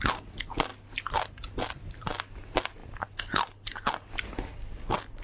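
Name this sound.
eating ice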